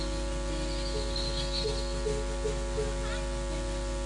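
Steady electrical hum and buzz from a public-address sound system, several fixed tones over a low drone, with faint crowd noise.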